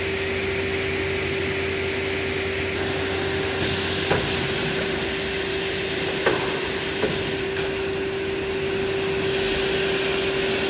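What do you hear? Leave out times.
Masterwood panel saw running: a steady machine hum with one constant tone and a rushing of air, broken by a few sharp clicks and knocks as it works.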